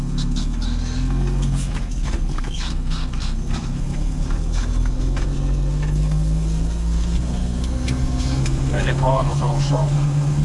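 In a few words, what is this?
car engine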